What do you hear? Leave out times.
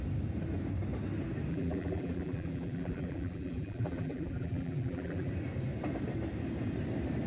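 Canadian Pacific double-stack intermodal train's loaded well cars rolling past.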